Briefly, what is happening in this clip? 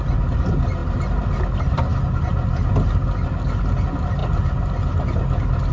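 Boat engine running steadily under way, a constant low drone with the wash of water and wind over it.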